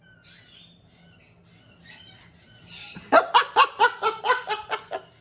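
A bird squawking: faint short chirps at first, then a quick series of loud squawks about three seconds in, lasting nearly two seconds.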